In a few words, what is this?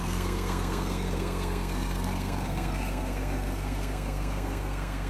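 bulldozer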